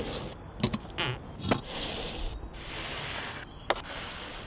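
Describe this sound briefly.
Scratching and scraping on paper: short chopped bursts of scratchy noise one after another.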